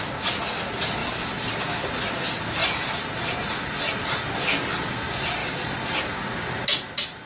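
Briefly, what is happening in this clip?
Steady running noise of fuel-fed milk-boiling stoves and their feed machinery.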